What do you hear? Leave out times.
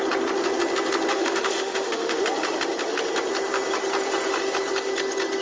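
KiHa 122 diesel railcar running: a steady engine drone with tones sliding up and down as the engine and transmission change speed, over a fast, even clatter of the running gear on the track, all played back at double speed.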